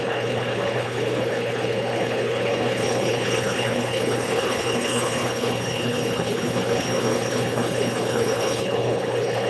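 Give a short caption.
Shop dust collector running steadily, its motor just at full speed.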